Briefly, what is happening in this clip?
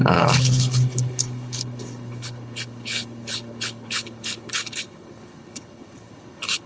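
Paintbrush scratching and dabbing a black wash onto a textured terrain column.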